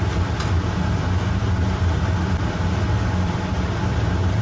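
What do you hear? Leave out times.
A steady low machine hum.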